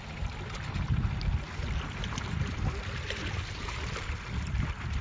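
Small lake waves lapping and trickling against shoreline rocks, over a steady low rumble.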